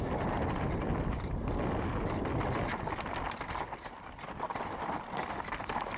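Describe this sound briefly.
Mountain bike descending a loose dirt downhill trail at speed: tyres rolling over dirt and leaves, the bike clattering and knocking over bumps, and wind buffeting the microphone.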